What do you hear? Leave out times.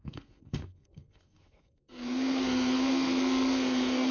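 A few clicks and knocks as the blender jar is handled.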